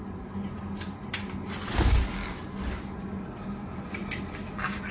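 Light scattered clicks and taps from a conure moving on its wooden play stand, with one short, louder whoosh and thump about two seconds in.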